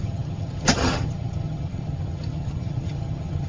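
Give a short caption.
A steady low hum like a running motor, with a chef's knife cutting salmon fillets on a plastic folding table over it.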